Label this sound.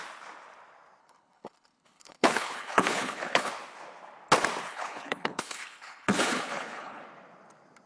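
pistol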